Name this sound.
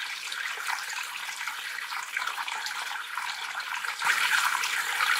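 stream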